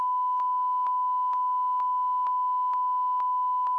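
Censor bleep: a single loud, steady pure-tone beep held unbroken for several seconds, masking a word, with faint regular clicks about twice a second.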